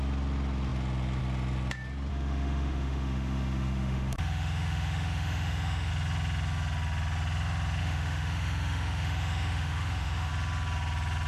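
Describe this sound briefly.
Engines of small earthmoving machines running. A mini excavator's engine works with its note stepping up and down a few times.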